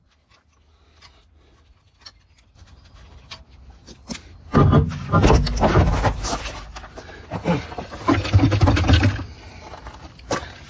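A steel wheel and tire being pulled off a car's rear drum-brake hub: after a quiet start, a run of knocks, clunks and scraping as it comes free, with a last sharp click near the end.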